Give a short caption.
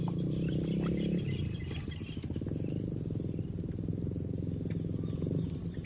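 Waterside ambience: insects trilling steadily at a high pitch.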